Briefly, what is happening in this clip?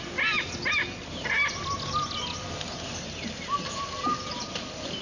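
Forest birds calling.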